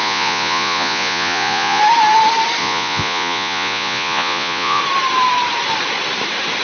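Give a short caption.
Waterfall pouring over rock into a pool, a steady rush of water.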